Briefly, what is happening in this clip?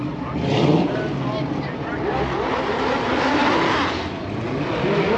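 Car engines revving and accelerating.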